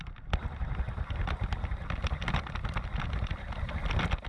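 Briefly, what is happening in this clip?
Onboard sound of a radio-controlled rally car driving on rough, gritty asphalt, picked up by a camera mounted on its chassis: a loud, dense rumble and rattle of tyres and chassis over the grit.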